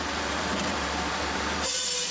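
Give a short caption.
Tractor-driven buzz saw cutting sawmill slabs and pole wood into firewood. The large circular blade bites through the wood over the steady drone of the Kubota B7100's three-cylinder diesel and the spinning blade. The first part is one long run of cutting, and in the later part the blade makes several shorter cuts with brief let-ups between them.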